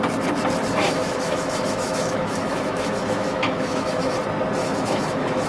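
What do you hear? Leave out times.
Coal forge with air blown through the fire, a steady rushing noise with a hum, broken by the scrape and clink of a tool working the coals.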